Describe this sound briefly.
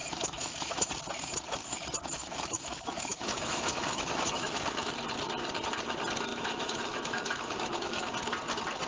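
Vintage Japanese kerosene stationary engine running with a steady, even beat.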